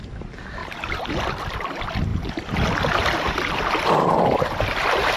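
River water splashing and sloshing around a landing net that holds a freshly caught brown trout, with a louder splash about four seconds in.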